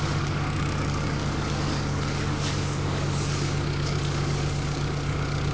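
A wide-beam canal boat's engine idling steadily, a low, even hum with no change in speed while the boat drifts in to moor.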